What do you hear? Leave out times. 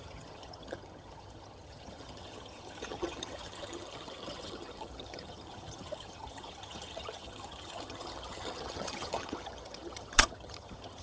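Seawater lapping and washing, with wind.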